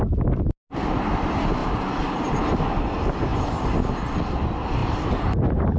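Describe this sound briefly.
Wind on the microphone with a few light clicks.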